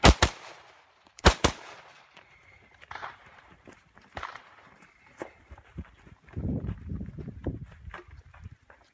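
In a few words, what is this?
gunshot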